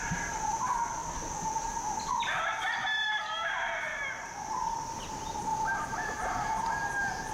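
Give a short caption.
Rooster crowing several times among wild bird calls, over a steady high-pitched drone.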